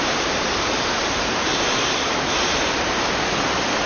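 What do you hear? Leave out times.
Steady rushing noise, with a faint high whine that comes and goes several times as the Huina 1593 RC excavator's electric motors move its arm.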